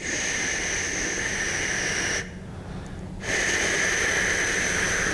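A man voicing the qigong healing sound for the liver, 'shu', as a long whispered 'shhh' with a silent 'u'. He makes it twice, each hiss about two seconds long, with a short pause between.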